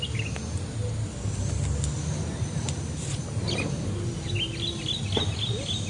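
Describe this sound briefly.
Chickens calling in the background.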